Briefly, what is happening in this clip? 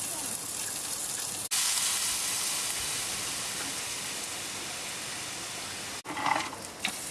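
Greens frying in oil in an iron wok, with a steady sizzle.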